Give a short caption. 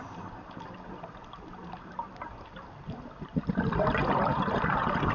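Scuba diver breathing through a regulator underwater.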